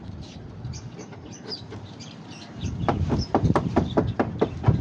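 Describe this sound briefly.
A small hammer striking the wooden frame of a homemade chicken cage, tacking down the wire mesh.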